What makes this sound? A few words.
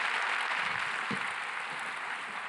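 applause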